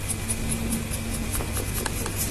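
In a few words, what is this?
paintbrush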